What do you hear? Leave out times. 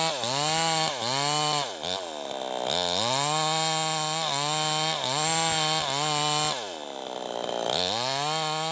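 New West 588 two-stroke chainsaw cutting into a teak trunk.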